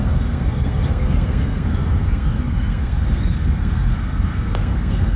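Outdoor ambience on a golf course: an unsteady low rumble with faint bird chirps scattered over it, and a single click about four and a half seconds in.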